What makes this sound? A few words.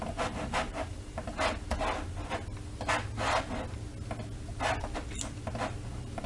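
computer mouse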